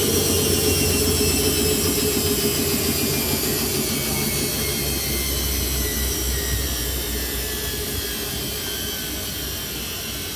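Electra Microelectronic 900 washing machine winding down after its final spin: a motor whine falls slowly in pitch over a low hum, and the whole sound fades steadily as the drum coasts to a stop.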